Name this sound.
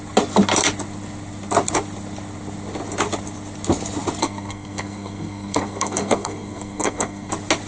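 cat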